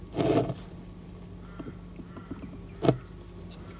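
Handling noise as a camera is set down and positioned: a short rustle about half a second in, a few faint ticks, and a sharp click about three seconds in, over a low steady hum.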